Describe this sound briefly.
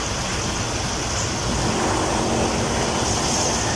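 Chicken frying in hot oil in a frying pan, a steady sizzle.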